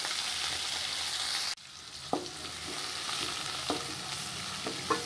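Chopped onion and tempering spices (mustard seeds, cumin, urad dal, dried red chillies) frying in hot oil in a metal kadai. A loud, even sizzle drops suddenly about one and a half seconds in. After that comes a quieter sizzle with a wooden spatula scraping and knocking against the pan as the onions are stirred.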